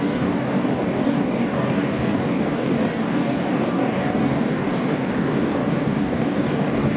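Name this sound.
subway train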